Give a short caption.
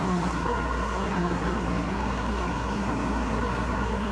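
A 16-ton internal-combustion forklift's engine running steadily under hydraulic load while the fork positioner moves the forks apart and back together.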